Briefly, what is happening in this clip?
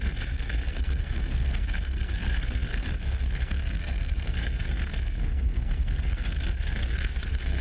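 A touring motorcycle cruising at highway speed, heard mostly as steady wind rumble on the microphone, with a hiss of wind and road noise over the bike's running.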